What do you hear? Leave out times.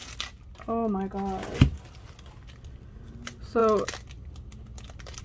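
A plastic bubble-wrap package being handled and pulled open.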